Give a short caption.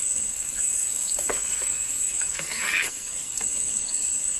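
Insects buzzing steadily: a continuous high-pitched drone with a weaker, lower whine beneath it. A few short knocks or rustles break in.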